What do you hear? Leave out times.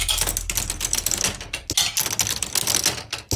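Plastic balls clicking and clattering through a K'nex ball machine's plastic track and parts.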